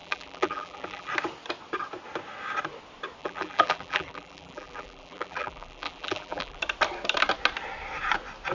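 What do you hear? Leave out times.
Drawknife shaving a wooden handle blank, each pull of the blade a short rasping scrape.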